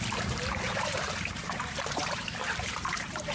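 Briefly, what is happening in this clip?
Bare feet wading through shallow water: an irregular run of splashing steps from two people walking.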